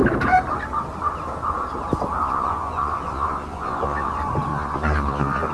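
A large flock of white chickens clucking and calling together: a steady, dense chorus of many overlapping short calls.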